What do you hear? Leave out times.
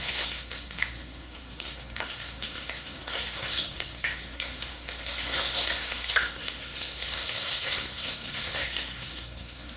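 Conch fritters frying in hot oil in a nonstick pan.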